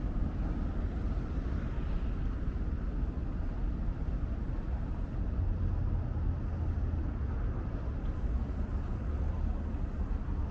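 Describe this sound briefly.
City street background: a steady low rumble of traffic.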